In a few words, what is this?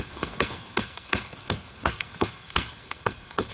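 machete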